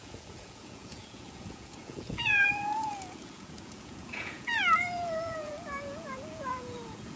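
A street cat meowing twice: a short meow about two seconds in, then a longer meow about four and a half seconds in that slides down in pitch and wavers.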